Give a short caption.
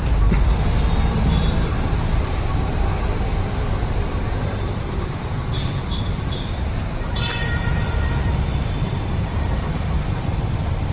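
Maruti Ertiga four-cylinder petrol engine, breathing through an open cone air filter, idling steadily.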